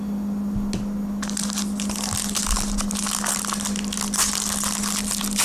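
Foil trading-card pack wrapper being handled and crinkled by hand. The dense crackling starts about a second in and goes on irregularly.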